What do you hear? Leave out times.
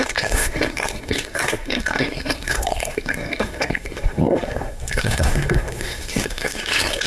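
A person biting and chewing cheese and jalapeño pizza close to the microphone: a steady run of crust crunches and mouth sounds.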